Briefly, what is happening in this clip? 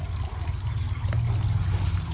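Water running from PVC pipes into an eel tank, over a steady low hum.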